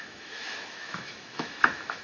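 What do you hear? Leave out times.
Puppies' claws and paws clicking and tapping on a hard wooden floor as they scramble about, in scattered irregular taps.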